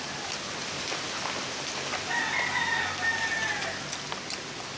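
A rooster crowing: one long drawn-out crow starting about two seconds in. Faint clicks from hands handling food and eating run underneath.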